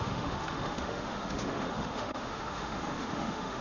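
Toronto subway train running along a station platform and into the tunnel, a steady rumble of motors and wheels on rail heard from inside the car, with a few light clicks.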